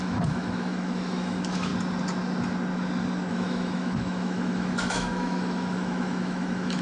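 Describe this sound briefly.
Metal screw bands being twisted onto glass canning jars: scattered short metallic clicks and scrapes, a few at a time, over a steady low hum.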